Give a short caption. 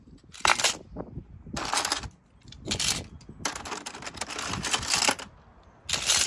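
Scallop shells clattering against each other and the clear plastic bin as they are grabbed and rummaged by the handful. The clatter comes in several short bursts with brief pauses between them.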